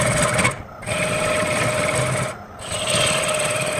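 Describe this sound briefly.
A file or rasp worked by hand across wood in repeated strokes.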